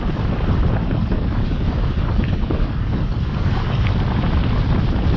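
Wind buffeting the microphone of a camera on a mountain bike moving down a dirt-and-gravel trail, over the rolling rumble of the tyres, with small scattered clicks and rattles.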